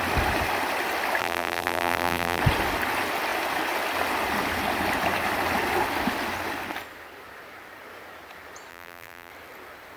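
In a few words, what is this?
creek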